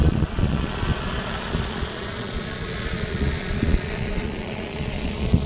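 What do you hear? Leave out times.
DJI Mavic 2 Pro quadcopter descending to land, its propeller whine growing steadily louder as it comes close.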